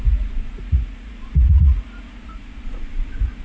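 A few dull, low thumps, including a quick run of three about halfway, over a steady low hum.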